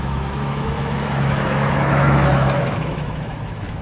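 A road vehicle going past: a steady engine hum with a rushing noise that swells a little after two seconds in and then fades, the hum dropping away soon after.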